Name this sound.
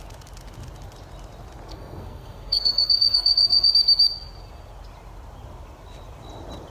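whistle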